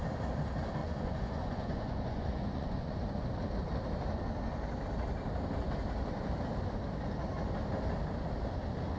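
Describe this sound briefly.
Freight train cars rolling past: steel wheels running steadily on the rails as covered hoppers and tank cars go by, with no locomotive among them.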